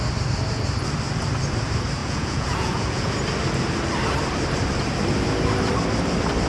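Steady outdoor background noise with a low hum and a high, even hiss. No distinct sound from the exercise stands out.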